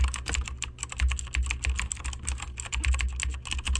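Rapid, irregular clicking, many clicks a second, over a low rumble that swells and fades.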